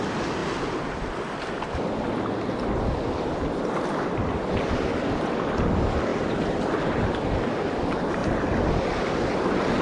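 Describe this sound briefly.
River whitewater rushing, with wind buffeting the microphone in low thumps.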